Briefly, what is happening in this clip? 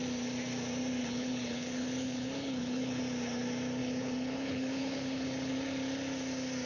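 Diesel pickup truck engine held at full throttle under heavy load while pulling a weight-transfer sled.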